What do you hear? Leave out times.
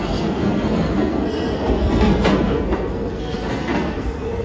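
New York City subway train running on the track: a steady loud rumble and clatter of wheels on rail.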